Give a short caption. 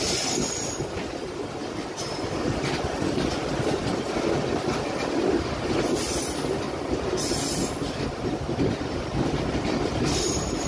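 Passenger train coaches running slowly on the track.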